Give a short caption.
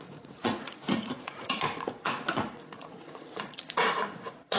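Potato masher knocking against the bottom of a stainless steel Instant Pot inner pot while mashing boiled potatoes with cream and butter.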